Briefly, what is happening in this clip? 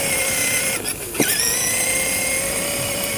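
Electric motor and plastic gearbox of a 6V Power Wheels ride-on quad whining steadily under way. It cuts out briefly several times, with a click, and rises in pitch each time it picks up speed again.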